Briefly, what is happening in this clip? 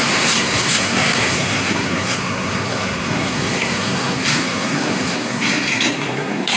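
Scattered sharp mechanical clicks and ticks at irregular intervals over a steady background noise.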